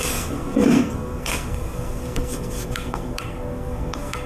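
Light, sharp clicks and taps in a small room, in two short clusters in the second half, over a faint steady hum.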